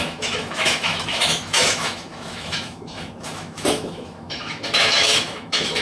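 Metal cage frame parts being handled and fitted together by hand: irregular scrapes, rubs and light knocks of the bars and fittings.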